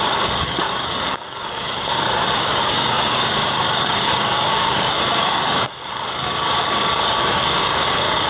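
Sharp knocks of a cricket bat striking the ball, three loud ones roughly four seconds apart, over a steady background hum and faint distant voices.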